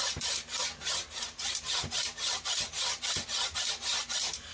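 A hand rubbing quickly back and forth along a bent wooden arrow shaft, about six scratchy strokes a second, while the shaft is flexed to straighten a wobble near the point.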